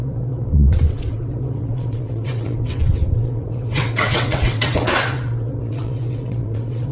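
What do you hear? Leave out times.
Tarot cards being picked up and laid out on a glass tabletop.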